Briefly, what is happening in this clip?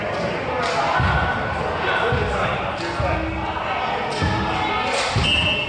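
Volleyballs being struck and bouncing on a gym floor, sharp echoing thumps, over players' voices calling out across a large hall.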